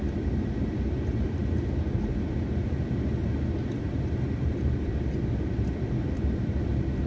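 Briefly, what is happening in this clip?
Steady low rumble of engine and tyre noise inside a moving car's cabin.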